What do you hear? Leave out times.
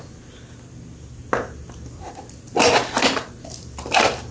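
Hands handling board-game pieces in a cardboard box: card decks and game pieces lifted out of the tray.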